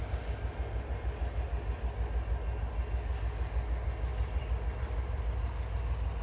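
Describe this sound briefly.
Freight train passing on a curve: the diesel locomotives' engines.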